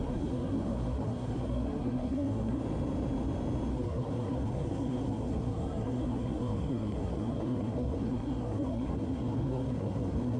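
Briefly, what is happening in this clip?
Steady cabin noise of a Boeing 737 MAX 8 in flight, heard from a window seat beside the wing: the CFM LEAP-1B turbofan and rushing air make a constant rushing drone with a steady hum underneath.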